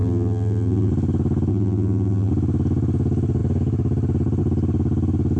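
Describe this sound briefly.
Kawasaki Ninja 650's parallel-twin engine running at steady low revs while the bike is ridden.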